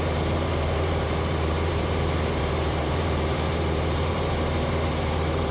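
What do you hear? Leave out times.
1947 Cessna 140's four-cylinder air-cooled engine and propeller droning steadily in flight, heard from inside the cockpit.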